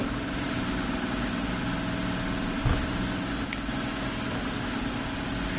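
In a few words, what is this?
background hum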